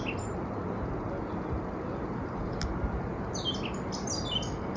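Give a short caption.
A bird singing.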